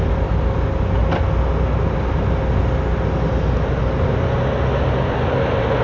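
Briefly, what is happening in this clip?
Cat 304D mini excavator's diesel engine running steadily with a constant whine.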